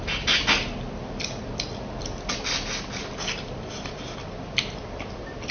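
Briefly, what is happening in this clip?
Close-up eating by hand: chewing and wet mouth clicks, with fingers scraping rice and fish curry on a stainless steel plate.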